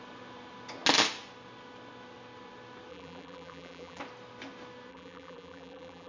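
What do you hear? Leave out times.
Lincoln 180 MIG welder humming.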